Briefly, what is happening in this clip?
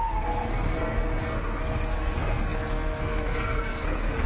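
Fire engine siren passing: a brief upward chirp.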